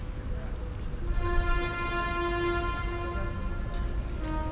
amsterdam, köningsplein, tram stop
a tram leaving the tram stop ringing a bell sign. international tourists crossing the street
international city scapes - social ambiences and topographic field recordings
6 July 2010, 16:46